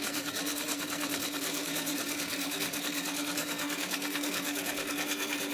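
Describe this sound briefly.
Gouge cutting a spinning lime (linden) wood blank on a wood lathe: a fast rhythmic hissing cut over the steady hum of the lathe motor.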